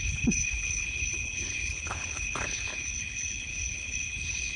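Steady high-pitched chorus of night insects, with a brief low falling sound about half a second in and a few faint clicks.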